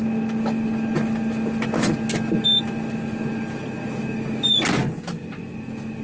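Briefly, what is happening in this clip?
Diesel engine of a tracked feller buncher running steadily, with the whine of its hydraulics as the Satco 630 felling head is moved, and several sharp knocks and clicks along the way.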